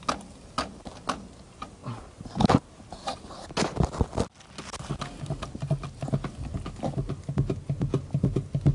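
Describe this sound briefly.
Handling noise from working with a hand grease gun on a tractor.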